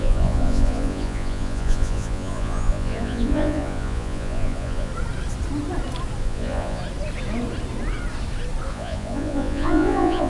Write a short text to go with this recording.
… I wanted to capture the peaceful sounds of the bush in Sikalenge before our meeting with the Women’s Forum started… but it turned out not all that peaceful…